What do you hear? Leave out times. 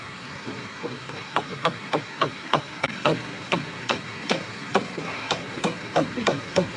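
Framing hammer driving nails by hand into wood framing.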